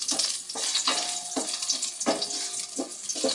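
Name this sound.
frying food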